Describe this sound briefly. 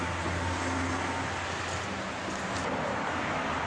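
Ford Explorer 4.0 SOHC V6 engine running steadily, heard from underneath the truck as a constant low hum under a broad rushing noise.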